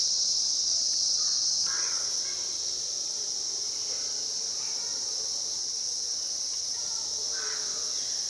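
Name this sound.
insects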